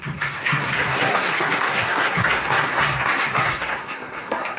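Audience applauding: many people clapping together, steady and even.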